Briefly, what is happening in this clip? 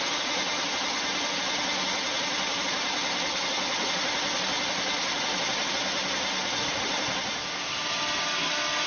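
Chainsaw held in a guide frame running steadily as it cuts through a large log, with a steady whine.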